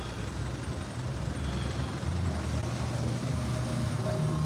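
Road traffic: vehicle engines running in slow-moving traffic close by, a steady low rumble.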